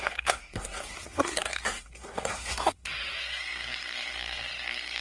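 Hands pressing and squishing a soft, foamy whipped-cream slime, with a run of small, irregular crackles and squishes. About two and a half seconds in this gives way to a steady TV-static hiss, which cuts off abruptly near the end.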